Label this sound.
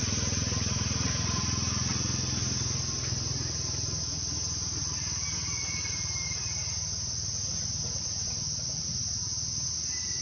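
vehicle engine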